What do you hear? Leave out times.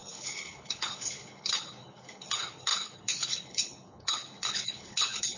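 Metal spoon clinking and scraping against a stainless steel pot and a plate as washed barley grains are tipped and scraped into the pot.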